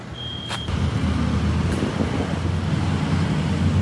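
Road traffic: a low vehicle rumble that swells about a second in and then holds steady. A brief high tone sounds near the start.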